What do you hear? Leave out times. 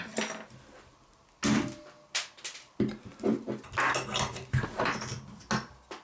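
Sharp metallic clicks and clacks of hand tools working on an old pocket knife's steel blade, bolsters and liners as it is taken apart.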